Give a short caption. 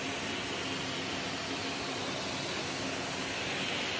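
Philips PowerCyclone FC9350 bagless canister vacuum cleaner running at a steady pitch, its floor nozzle being pushed over a tiled floor as it sucks up spilled coffee grounds.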